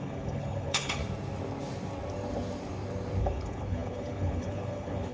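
Thin fish curry broth boiling vigorously in a metal kadai, a steady bubbling and simmering, with one brief click about a second in.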